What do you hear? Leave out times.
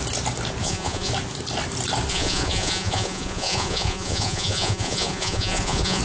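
Dog lapping water from a stainless steel saucepan: a long run of quick, irregular wet laps.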